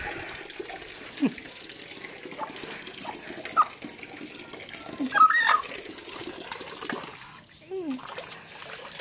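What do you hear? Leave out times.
Tap water running and splashing onto a broody hen held under the spout, a soaking meant to break her broodiness.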